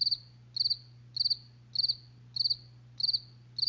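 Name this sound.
cricket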